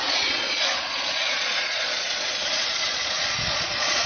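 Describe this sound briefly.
Home-made steel wheelie bar of a Razor mini dirt bike scraping along asphalt as the bike is ridden.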